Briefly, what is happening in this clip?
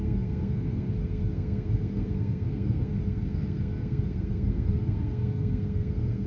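Jet airliner cabin noise heard from a window seat while taxiing: a steady low rumble from the engines running at low power, with a constant hum tone over it.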